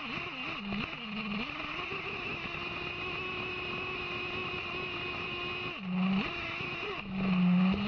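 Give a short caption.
HPI Savage X 4.6 nitro RC monster truck's small two-stroke glow engine, heard from a camera mounted on the truck, running hard on and off the throttle while it drives through sand. Its pitch swings up and down with the throttle.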